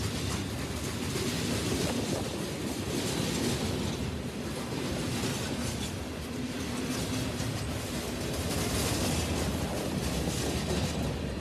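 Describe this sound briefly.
Freight train cars of a CN train rolling steadily past, a continuous loud rumble of steel wheels on rail with repeated knocks.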